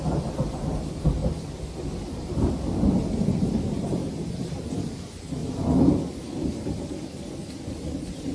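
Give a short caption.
Thunder rolling during a sleet storm (thundersleet).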